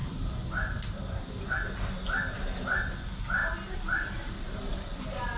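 An animal calling: one short harsh call, then about a second later a run of six more, evenly spaced about half a second apart, over a faint steady high hiss.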